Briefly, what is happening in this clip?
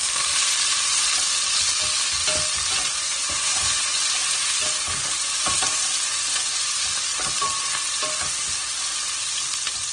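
Sliced onions sizzling in hot olive oil in a stainless steel pot as they begin to brown, with a wooden spoon scraping and knocking against the pot as they are stirred.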